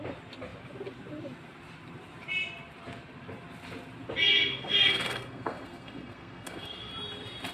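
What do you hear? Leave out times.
Pigeons cooing.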